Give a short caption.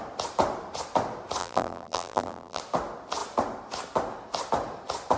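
Clapping push-ups.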